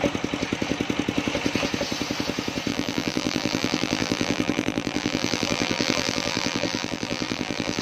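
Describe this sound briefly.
Engine-driven circular sawmill running steadily with an even, fast-pulsing engine note.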